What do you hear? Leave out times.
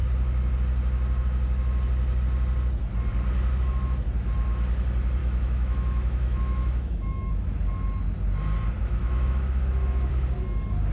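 John Deere 850J crawler bulldozer backing slowly onto a lowbed trailer: its diesel engine runs with a heavy low hum while the backup alarm beeps repeatedly at an even pace.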